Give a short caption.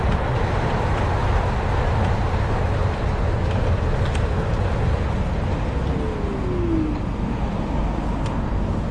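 Steady rush of wind and road noise from a NIU KQi3 Pro electric scooter being ridden through city traffic, heaviest in the low end.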